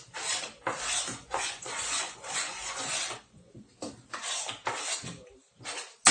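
Spoon scraping through a thick grated horseradish-and-tomato mix in a bowl while stirring: a rasping stroke about three times a second, with a short pause about three and a half seconds in. A sharp knock, the loudest sound, comes near the end.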